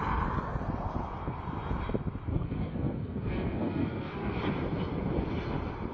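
Boeing 777 airliner on landing approach, its twin jet engines running at approach power with a steady rumble and a broad roar.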